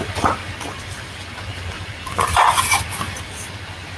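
Soft paper rustles and handling noises from a hardback picture book as its page is turned and the book is held up. There are two short bursts, one at the start and one about two and a half seconds in.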